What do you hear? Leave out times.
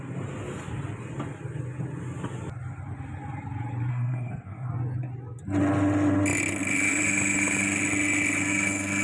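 Key-cutting machine running with a steady hum.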